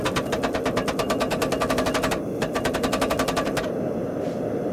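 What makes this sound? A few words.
power hammer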